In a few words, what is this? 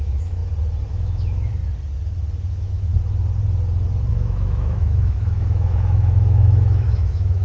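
rumble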